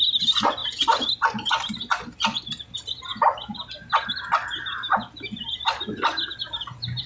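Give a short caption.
Silver Sebright bantam hen clucking in many short, sharp notes while her chicks peep in thin, high calls.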